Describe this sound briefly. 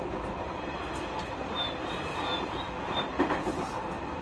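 Nishitetsu 9000 series electric train running, heard from inside the passenger car: a steady hum of its Toshiba hybrid-SiC VVVF inverter-driven induction motors and gearing over the rolling noise.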